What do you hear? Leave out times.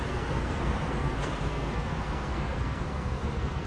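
Steady outdoor street ambience: a continuous hum of distant road traffic with a low rumble underneath, unchanging throughout.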